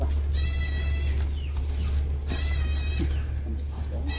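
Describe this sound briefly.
A goat bleating repeatedly.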